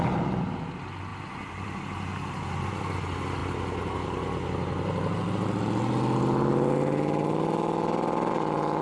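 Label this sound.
car engine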